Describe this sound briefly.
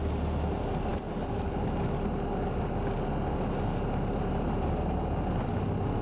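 Volvo B7RLE single-deck bus's diesel engine and drivetrain running as the bus drives, heard from a seat inside the passenger saloon: loud and steady, with a steady tone running through it.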